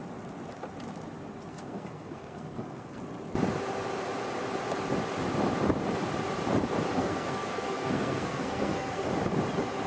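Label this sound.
wind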